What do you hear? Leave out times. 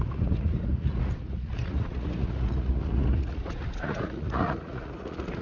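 Wind buffeting the microphone of a mountain bike rider going down a dirt trail, with steady rumbling from the tyres and occasional knocks and rattles from the bike over bumps.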